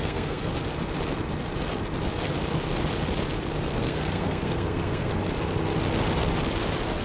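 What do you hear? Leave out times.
Wind rushing over the camera on a 2007 Suzuki SV1000S cruising at steady highway speed, with the bike's V-twin engine running underneath at an even pitch.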